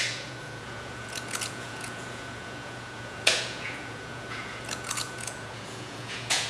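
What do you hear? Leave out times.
A metal scoop clinking and scraping against a stainless steel kettle as thick rice batter is scooped out.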